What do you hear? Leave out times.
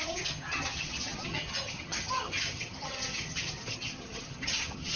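Several children talking and chattering among themselves, with a steady hiss in the background.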